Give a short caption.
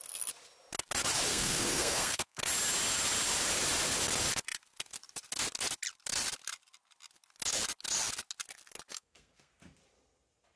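Scattered clicks and knocks of a tape measure and tools being handled on a steel tube.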